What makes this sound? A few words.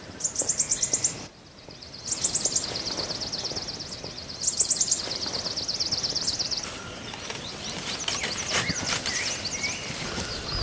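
animal calls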